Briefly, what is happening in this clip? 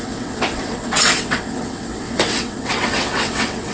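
A spoon scooping flour from a paper flour bag and handling a small bowl.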